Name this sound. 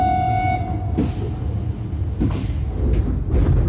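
train door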